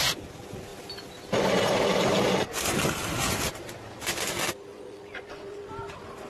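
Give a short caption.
Steel tube being cut with an angle grinder and arc-welded, heard as a run of short clips of loud hissing, crackling noise that start and stop abruptly.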